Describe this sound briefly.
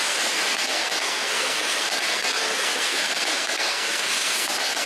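Freight cars of a Florida East Coast Railway train rolling past: covered hoppers, boxcars and double-stack container well cars. A steady rumble of steel wheels on the rails with clicking as they pass over the rail joints.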